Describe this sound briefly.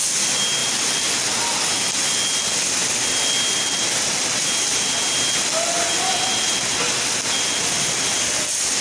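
Automatic popcorn processing line running: a steady, dense rushing noise from the popping kettles and conveyors.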